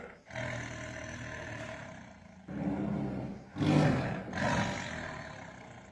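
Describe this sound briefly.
Tiger roaring repeatedly.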